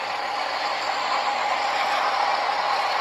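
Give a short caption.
HO scale model of a Southern Pacific cab-forward steam locomotive and its train running past.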